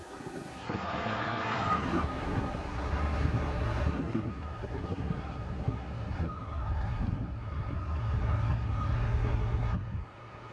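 Class 68 diesel-electric locomotive's Caterpillar V16 engine running with a deep steady hum as the locomotive passes and draws to a stop, the hum swelling near the end. A steady high whine sounds over it from about a second in.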